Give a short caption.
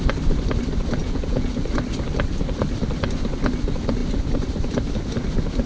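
Shetland pony's hooves clip-clopping on a tarmac road in a quick, even rhythm, over a steady low rumble of the pony cart's wheels rolling on the road.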